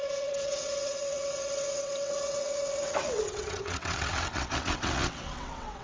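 Toy tipper trailer's tipping motor whining at a steady pitch as the bed rises, then dropping in pitch and stopping a little past halfway. Sand sliding out of the tipped bed hisses over it.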